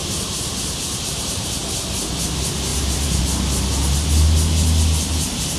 Xinlong Park, Da’an Dist. -, Cicadas cry and Birdsong
in the Park, Cicadas cry, Bird calls, Traffic Sound
Zoom H2n MS+XY
Taipei City, Taiwan, 28 June